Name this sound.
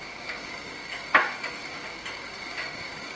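ticking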